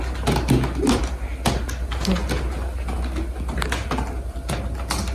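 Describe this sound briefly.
A Persian cat's claws scratching at a rope-wrapped scratching post: faint, irregular rasping strokes and clicks as the claws catch in the rope.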